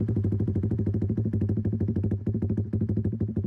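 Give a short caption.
Honda RS150's single-cylinder engine running through a black V-Max aftermarket exhaust, idling with a steady, rapid chugging.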